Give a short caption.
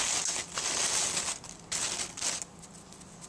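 Brown paper rustling and crinkling in repeated bursts as fried crinkle-cut fries are handled in a paper-lined bowl, with a few light clicks of a plate and fries being set down.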